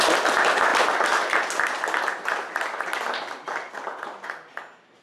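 A roomful of people applauding. It starts at once, is loudest for about two seconds, then thins to scattered claps that stop about four and a half seconds in.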